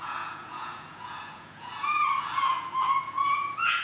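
Baby monkey crying in a series of thin, high coos and whimpers. They are short at first, then longer and louder drawn-out calls from about halfway through, as it is left alone in its basket.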